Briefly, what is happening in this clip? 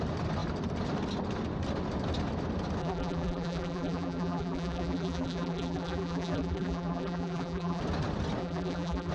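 Steady engine and road noise of a moving vehicle, heard from on board at a constant cruising speed, with a low rumble and no gear changes or other events.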